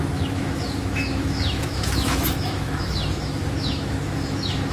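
A small bird chirping over and over, short high chirps that slide downward, about two to three a second, over a faint steady low hum.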